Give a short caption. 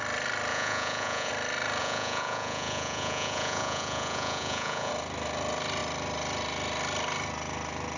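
Scroll saw running steadily, its blade stroking rapidly up and down as it cuts tight curves through a wooden jigsaw-puzzle blank.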